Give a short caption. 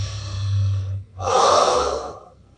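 A person breathing long and deep through the mouth through the small opening between the thumbs held to the lips. Four cycles.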